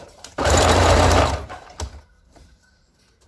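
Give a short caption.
Electric sewing machine stitching a zipper, on its zipper foot, onto a clear plastic strip. It sews in two runs.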